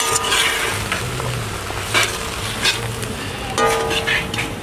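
Raw banana cubes sizzling in oil in a large kadai while metal ladles stir and scrape the pan. Several sharp clinks of metal on metal ring out, the loudest about a second in and again near the end.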